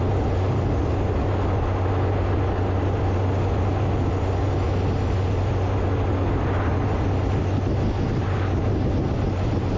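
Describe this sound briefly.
Motorcycle riding at a steady speed: a constant low engine drone under a dense rushing road and air noise, unchanging throughout.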